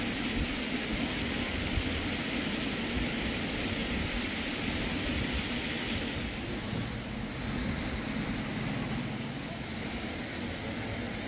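Steady vehicle noise: a low engine rumble with road hiss, the hiss easing a little about six and a half seconds in.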